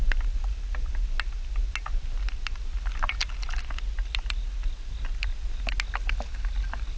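Raindrops falling on a pond surface: scattered, irregular sharp plinks, a few a second, over a steady low rumble.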